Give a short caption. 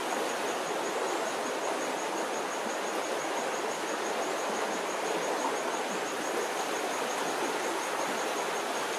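Shallow stream flowing over rocks: a steady, even rush of water.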